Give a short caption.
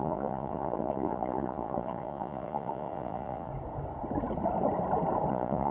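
Scuba regulator breathing heard underwater.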